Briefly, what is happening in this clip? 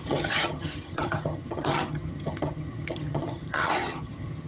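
A metal spoon stirring chicken pieces in water in an aluminium pot, clinking and knocking against the pot's rim and sides a dozen or more times.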